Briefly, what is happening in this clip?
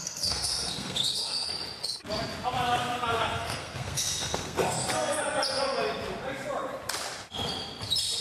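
Basketball being played indoors: the ball bouncing on the hardwood court, sneakers squeaking, and players shouting to each other, all echoing in a large gym.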